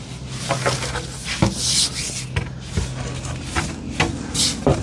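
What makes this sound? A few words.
tree branches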